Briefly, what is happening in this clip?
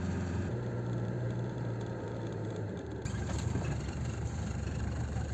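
Camper van engine running while driving, heard from inside the cab as a steady low hum with road noise.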